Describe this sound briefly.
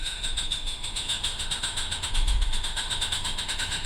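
Multirotor drone's propellers whirring, a steady whine in several pitches that wavers and bends as the motor speeds shift, with a low rumble underneath.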